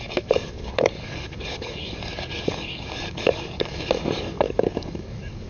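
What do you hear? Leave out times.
A cat chewing and crunching food: irregular sharp clicks in short clusters, over a steady low rumble.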